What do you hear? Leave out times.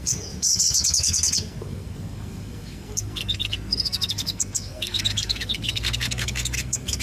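Male olive-backed sunbird singing.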